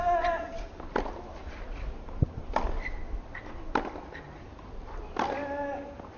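A clay-court tennis rally: a racket strikes the ball about six times, every second or so. A player lets out a drawn-out grunt with two of the shots, one near the start and one about five and a half seconds in.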